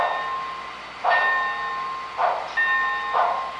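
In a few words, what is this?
model train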